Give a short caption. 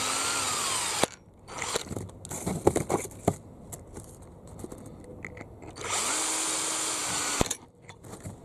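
Small power drill boring through a model tractor wheel's hub, making holes that will be tapped for grub screws. It runs steadily.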